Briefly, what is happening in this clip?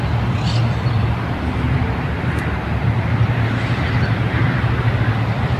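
Ram pickup's HEMI V8 engine idling with a steady, low, even hum.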